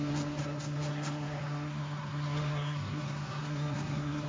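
A steady low mechanical hum, like a motor running, with a few light ticks and crackles in the first second and again near the end.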